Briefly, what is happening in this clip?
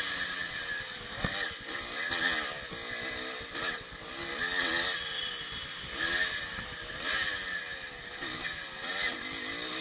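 1984 Yamaha IT200's two-stroke single-cylinder engine under way on a dirt trail.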